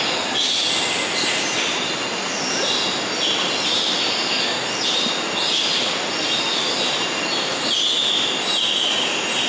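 Forest ambience: a chorus of short, shrill, high-pitched buzzing calls repeating every half second or so, with louder bursts about half a second in and again near the end.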